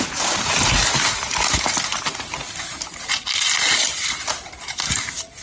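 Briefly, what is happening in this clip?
Dry, papery outer scales of an amaryllis bulb being torn off by hand, with a knife scraping at the bulb and its dried roots.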